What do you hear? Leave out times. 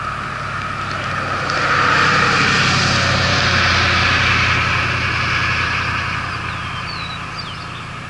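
Motorcycle engine running steadily.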